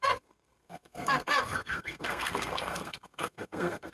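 Domestic white geese calling in a run of short, repeated honks, busiest about one and a half seconds in.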